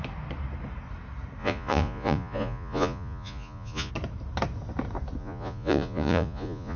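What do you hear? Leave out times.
Plastic trim-removal tool prying at a car door panel's pull-handle trim: irregular plastic clicks and knocks.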